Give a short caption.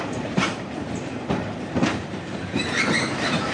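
Freight train of tarpaulin-covered wagons rolling past, its wheels knocking over rail joints in a steady clatter. Brief high wheel squeals come through a few times.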